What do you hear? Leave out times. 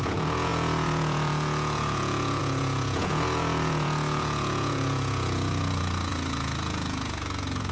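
Yamaha XVS1100 Dragstar's V-twin running on a dyno through Delkevic 22-inch stainless steel bull-nose exhausts.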